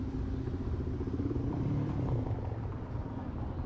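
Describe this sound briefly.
City street traffic: cars running and passing on a busy street, with a steady low rumble and hum.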